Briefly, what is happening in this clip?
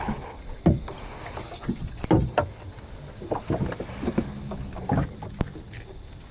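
Irregular knocks and bumps on a small boat's hull and deck while a freshly caught threadfin salmon is handled on a measuring mat.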